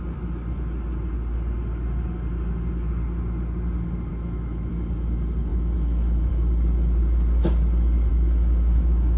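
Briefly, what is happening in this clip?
Hankyu electric train heard from inside the passenger car as it gathers speed out of the station.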